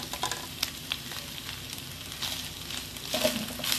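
Shredded chicken with grated mozzarella sizzling in a nonstick frying pan while a wooden spatula stirs and scrapes it, with scattered light clicks of the spatula against the pan.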